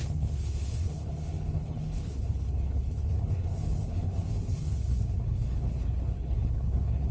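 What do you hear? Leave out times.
Car driving, heard from inside the cabin.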